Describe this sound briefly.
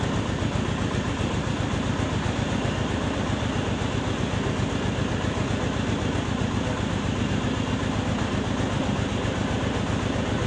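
Trailer-mounted mobile rice mill running steadily: its engine drives the husker and polisher, giving a dense, even mechanical din that does not change.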